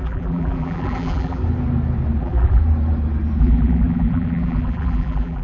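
A low vehicle engine rumble that swells about one and a half seconds in and fades again near the end.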